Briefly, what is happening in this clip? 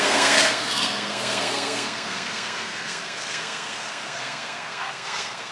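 Hobby stock race cars running in a pack on a dirt oval, their engines droning steadily.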